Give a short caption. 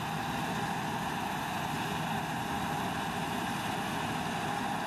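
Claas Lexion 750 combine harvester running steadily while cutting and threshing winter barley: a constant engine and machinery drone with a steady low hum, growing a little louder as the combine comes closer.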